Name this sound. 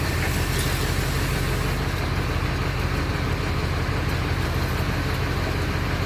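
heavy equipment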